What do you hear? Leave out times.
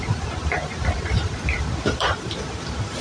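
A pet crow moving about its room.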